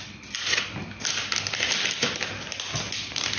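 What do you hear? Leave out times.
Irregular small clicks and crinkling of plastic packaging being handled.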